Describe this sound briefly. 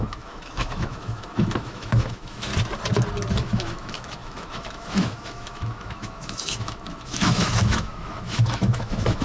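A cardboard shipping box being handled and opened: scattered taps and knocks on the cardboard.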